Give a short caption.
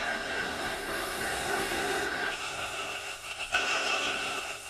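Wood lathe running with a steady whine while a hand-held turning gouge cuts a spinning pale-wood spindle, a continuous scraping hiss of shavings peeling off. The cutting noise grows and eases several times as the tool is moved along the workpiece.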